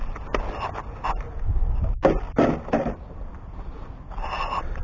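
A few sharp knocks and clicks, the loudest two close together a little after two seconds in.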